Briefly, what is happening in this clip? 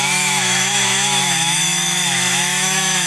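Piped Husqvarna 3120XP two-stroke chainsaw cutting at full throttle through a large log.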